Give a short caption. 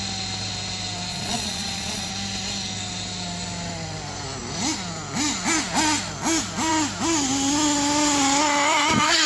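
Mugen MBX7R 1/8-scale nitro buggy's small two-stroke glow engine revving up and down in rising and falling whines as it is driven.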